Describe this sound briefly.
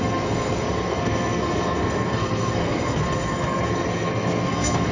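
Vertical hydraulic briquetting press for metal shavings running: a steady hum and whine from its hydraulic power unit.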